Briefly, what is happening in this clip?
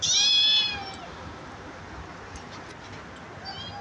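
Kitten meowing.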